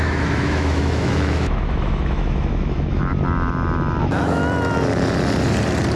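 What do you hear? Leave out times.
Big motorcycles, Harley-Davidson choppers, running close by with a steady low engine rumble.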